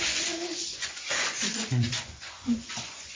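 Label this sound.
voice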